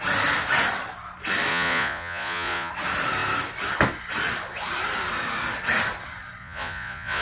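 A Losi Mini-T 2.0 RC truck's brushless electric motor and drivetrain whining in short, repeated throttle bursts. The pitch rises and falls with each burst, and there is a sharp click about three and a half seconds in.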